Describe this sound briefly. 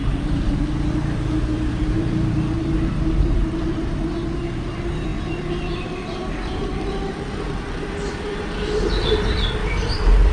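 Riding along wet asphalt: steady tyre hiss on the wet road and wind rumble on the microphone.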